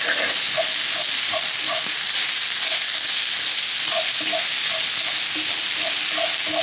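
Mushrooms, chestnuts and grated pumpkin sizzling as they sauté in a frying pan, stirred with a wooden spatula in short, repeated scraping strokes.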